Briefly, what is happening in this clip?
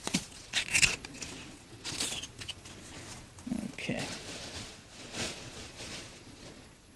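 Palm leaf strips rustling and crackling in the hands.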